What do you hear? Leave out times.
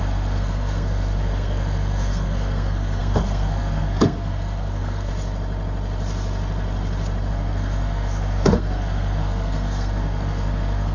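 Tractor engine running steadily to drive a hydraulic log splitter, with several sharp cracks and knocks scattered through as wood rounds split and pieces are handled.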